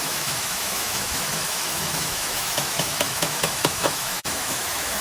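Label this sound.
knocking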